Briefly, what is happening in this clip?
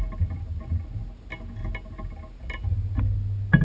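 Close handling noise of fly tying at a vise: irregular rustles, small clicks and soft knocks as thread and materials are wound onto the hook.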